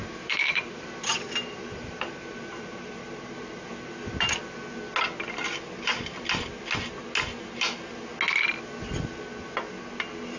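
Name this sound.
hammer on anvil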